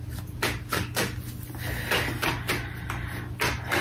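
A deck of tarot cards being shuffled in the hands: faint, irregular soft ticks of cards slipping against each other, about a dozen over a few seconds.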